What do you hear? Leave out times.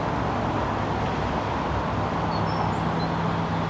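Woodland ambience: a steady rushing noise, with faint, short high bird chirps now and then.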